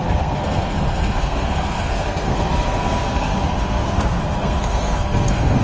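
Freight train of covered hopper cars rolling past, a steady rumble of steel wheels on the rails. A faint steady whine sits over it through the middle.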